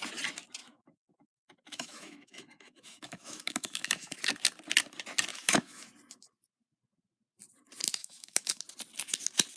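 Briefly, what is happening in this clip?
Perforated cardboard advent-calendar doors being torn open and pried back, in several bouts of crackling tearing and scraping separated by short pauses.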